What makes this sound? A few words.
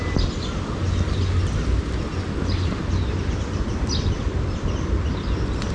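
bird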